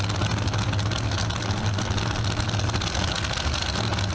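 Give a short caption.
Two drag-racing V8 engines idling loudly and roughly in a low, lumpy rumble.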